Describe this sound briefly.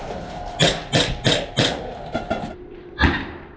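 SIG Sauer ProForce P320 M17 airsoft pistol firing.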